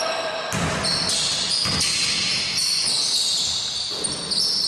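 Basketball bouncing a few times on a hardwood court as it is dribbled, with frequent high sneaker squeaks on the floor.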